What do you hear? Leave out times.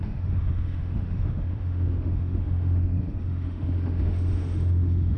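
The sailboat's inboard engine running steadily under way, a low even drone, with wind and water noise around it. A line being hauled in by hand adds several short high-pitched zips at uneven intervals.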